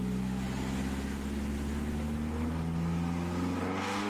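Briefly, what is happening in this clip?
Toyota AE86's 4A-GE four-cylinder with individual 47mm throttle bodies at full throttle on a chassis dyno.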